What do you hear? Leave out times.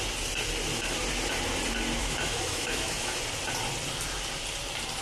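Hot oil in a kadai sizzling steadily with frequent sharp crackles as a round of dough is slid in and deep-fried, puffing up as it cooks.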